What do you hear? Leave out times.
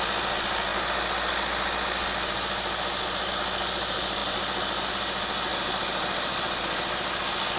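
Milling machine spindle driven by a variable frequency drive, starting up and running steadily at about 850 RPM with an even hiss and a faint steady hum.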